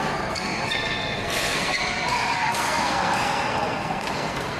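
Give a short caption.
Badminton doubles play in a large hall: repeated sharp racket strikes on the shuttlecock, short high squeaks of court shoes on the floor, and players' voices from several courts, all with hall echo.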